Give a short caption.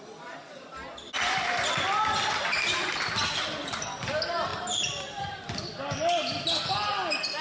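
Basketball game in an echoing sports hall: a ball bouncing on the court, sneakers squeaking and indistinct shouts from players and spectators.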